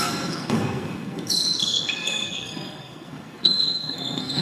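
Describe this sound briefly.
Basketball bouncing on a hardwood gym floor, with sneakers squeaking as players cut and stop, echoing in the large hall. The hits come irregularly.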